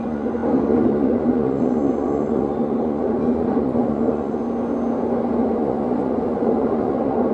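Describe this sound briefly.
B.B.BASE electric train running along the track, heard from the cab: a steady rumble of wheels on rail with a constant low hum, and a few faint knocks as it rolls over the track.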